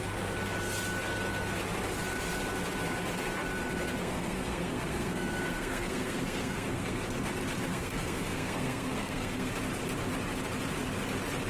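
Steady background hum and hiss, with a faint thin high tone that comes and goes in the first half.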